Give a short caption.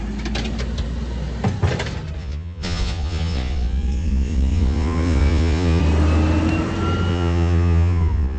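Automated side-loader garbage truck working a bin: its diesel engine revs up and down again and again as the hydraulic arm lifts and empties the bin, with knocks and clanks of the bin and arm and hisses of air brakes.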